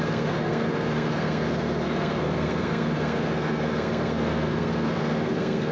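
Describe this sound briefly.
Cessna 140's piston engine and propeller running steadily, holding a constant pitch with no change in power.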